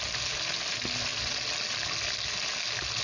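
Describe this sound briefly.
Rohu fish steaks frying in hot oil in an iron kadai: a steady sizzling hiss with fine crackles and pops.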